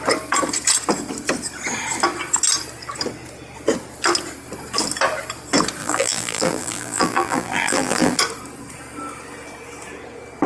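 Irregular metallic clinks and knocks, a few of them louder, as the 2008 Nissan Altima's water pump housing is wiggled loose by hand and worked out of the engine.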